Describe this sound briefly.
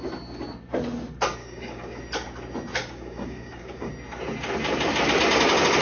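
Ricoma multi-needle embroidery machine starting a stitch run: a few clicks and knocks.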